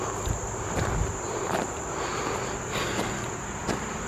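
Steady high-pitched chorus of insects, with a few soft footsteps on a gravel path.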